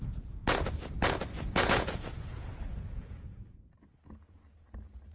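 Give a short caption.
AR-15 rifle shots fired in a long string at an irregular pace, often in quick pairs.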